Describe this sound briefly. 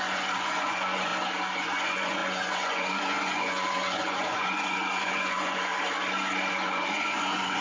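Electric blender running steadily, its motor humming at a constant pitch as it churns a wet chilli paste.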